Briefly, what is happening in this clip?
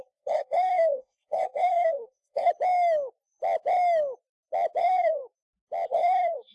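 Spotted dove cooing.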